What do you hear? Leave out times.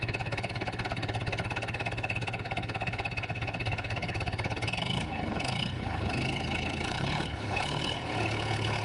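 UTB U650M tractor's four-cylinder diesel engine running at idle, still cold after its first start in three months.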